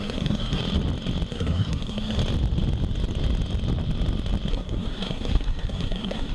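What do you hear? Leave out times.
Twin-cylinder DLE-40 two-stroke petrol engine of a large model aeroplane running at low throttle as it taxis.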